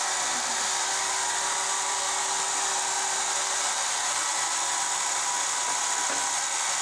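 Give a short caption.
WLtoys V262 quadcopter's four motors and propellers running steadily at low throttle: an even whir with several steady whining tones.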